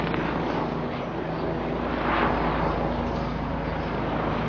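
Helicopter flying overhead: a steady drone of rotor and engine with a continuous low hum.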